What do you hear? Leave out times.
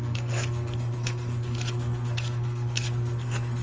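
Handheld vegetable peeler scraping skin off a bottle gourd (upo).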